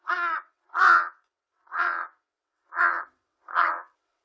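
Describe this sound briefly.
Large-billed crow calling.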